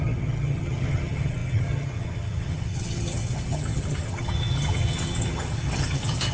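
Bhatura dough deep-frying in hot oil: a sizzling hiss starts about two and a half seconds in as the dough goes into the oil and carries on, with crackles and a few light clicks of a slotted spoon near the end. A steady low hum underlies it throughout.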